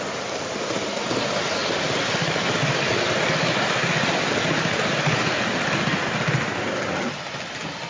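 HO-gauge model Super Hokuto train running past close by: a steady rolling rush of wheels on track that swells as the coaches go by and drops off sharply about seven seconds in.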